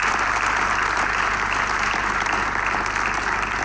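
An audience clapping steadily, easing off a little near the end.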